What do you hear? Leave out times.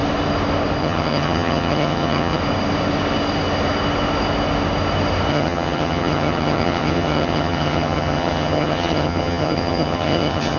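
Irish Rail 071 class diesel-electric locomotive's EMD two-stroke V12 engine running steadily as the loco shunts slowly through the yard and draws close.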